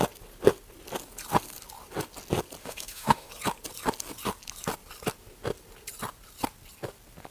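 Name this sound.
ice chewing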